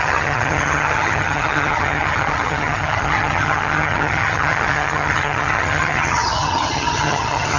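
Flash-flood river torrent rushing and churning over a weir: a loud, steady rush of water with a deep rumble, a little duller about six and a half seconds in.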